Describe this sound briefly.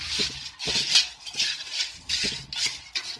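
Live crabs clicking and scraping their shells and legs against each other and the tub, with shallow water splashing and dripping around them.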